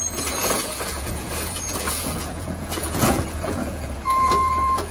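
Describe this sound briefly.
Recycling collection truck working its route: the engine runs steadily under repeated clattering knocks and crashes of recyclables being dumped into the truck.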